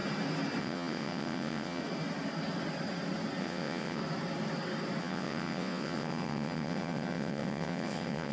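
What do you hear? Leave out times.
Steady hum of an Ohio-class submarine's onboard machinery and ventilation, with a faint, thin high-pitched whine running over it.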